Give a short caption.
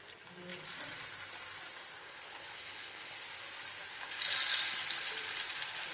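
Chhana (cottage cheese) kofta balls sizzling as they shallow-fry in hot refined oil.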